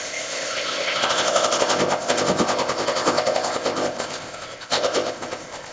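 Cordless drill driving a bimetal hole saw through a zinc rain gutter, a loud fast rattling grind under heavy load, with a brief surge about five seconds in. The drill is overloaded and its motor is burning out: smoke pours from it as it cuts.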